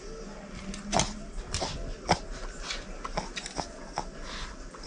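Boston terrier biting and mouthing a stuffed plush toy, giving a scatter of short, irregular clicks and soft rustles.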